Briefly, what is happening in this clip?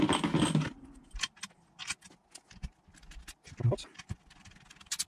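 A reassembled car alternator being turned over and shifted on a cardboard-covered bench.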